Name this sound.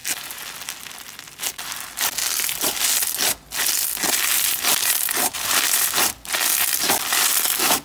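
slime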